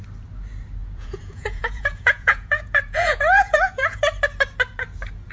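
A dog biting a squeaky toy, setting off a rapid, uneven run of short squeaks and clicks that starts about a second in and stops shortly before the end.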